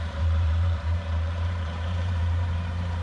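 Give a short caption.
Komatsu D31 crawler bulldozer's diesel engine running under load as it pushes wet dirt, its level swelling and easing.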